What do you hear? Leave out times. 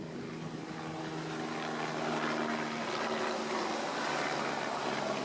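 A passing engine.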